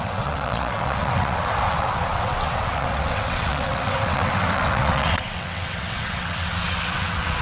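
Two Claas Lexion combine harvesters running while threshing grain: a steady deep engine drone under the rush of the threshing and cutting gear. About four and a half seconds in, the higher rushing part of the sound drops off abruptly.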